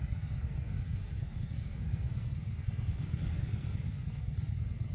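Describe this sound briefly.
Steady low rumble of road traffic and a slowly approaching diesel railcar, with no distinct events.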